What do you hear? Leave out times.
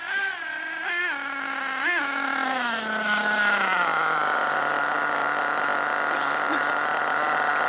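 Nitro RC monster truck's small two-stroke glow engine revving up and down in short blips.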